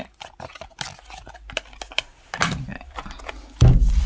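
Large oracle cards being handled: faint clicks and light rustles as the cards are moved and laid down, then one sharp, loud knock near the end.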